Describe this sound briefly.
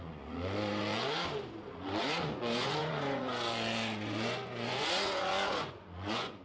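Drift cars sliding under power: the Dodge Viper's V10 is revved up and down again and again against screeching, spinning tyres.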